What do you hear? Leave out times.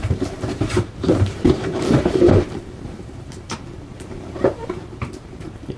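A cardboard parcel being unpacked by hand: box flaps and packing paper rustling and crinkling, with irregular scrapes and knocks.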